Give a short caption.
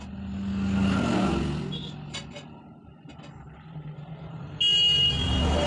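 Passing road traffic.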